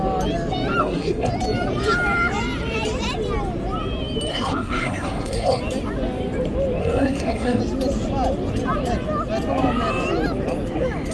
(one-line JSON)
{"title": "Breda, Nederlands - Kindergarden", "date": "2019-03-30 16:20:00", "description": "During a very sunny week-end, a lot of children playing in the kindergarden.", "latitude": "51.59", "longitude": "4.78", "altitude": "6", "timezone": "Europe/Amsterdam"}